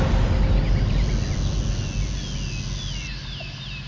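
Birds chirping, a run of short falling whistles in the second half, over a low rumble that fades away. A thin, steady high tone sounds through the middle.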